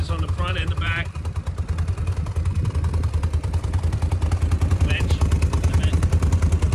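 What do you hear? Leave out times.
ODES Dominator Zeus side-by-side's engine running at idle.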